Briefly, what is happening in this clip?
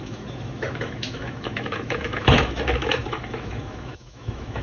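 Kitchenware being handled: scattered clinks and knocks of dishes, utensils and containers.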